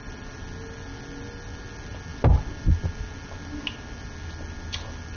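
A pint glass of beer set down on a wooden table: one loud thump just before the middle, then a smaller knock about half a second later. A steady low electrical hum runs underneath.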